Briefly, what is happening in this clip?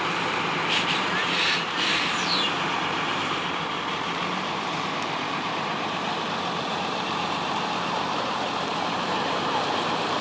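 Mercedes-Benz OH1621L school bus and L1114 truck diesel engines running as the vehicles manoeuvre at low speed.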